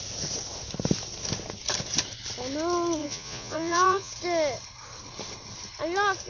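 A young child's high voice making about six short sounds that each rise and fall in pitch, starting about two and a half seconds in. Before them, a few light knocks and scrapes of a plastic toy loader tractor working in snow.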